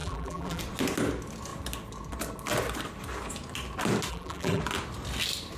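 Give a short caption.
Cardboard shipping box being opened: a blade slitting the packing tape along the top seam and the flaps pulled back, in an irregular run of scrapes, rips and knocks.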